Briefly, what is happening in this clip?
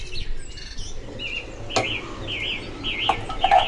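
Recorded dawn chorus: many songbirds chirping and trilling together, with a few faint clicks among them.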